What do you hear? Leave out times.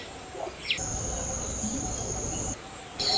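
Birds chirping and calling over a steady high-pitched insect drone. The background changes abruptly several times.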